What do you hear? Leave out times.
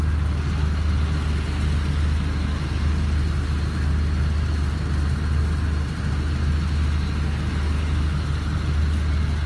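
Steady low drone of an idling engine.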